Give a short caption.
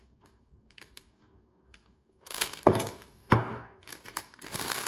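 Parchment baking paper crinkling and rustling in irregular bursts as cake batter is scraped into the lined tray and spread with a spatula.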